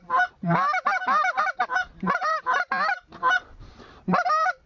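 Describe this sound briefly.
Duck call blown close by in strings of loud, quick quacks, several runs broken by short pauses, calling to ducks flying in.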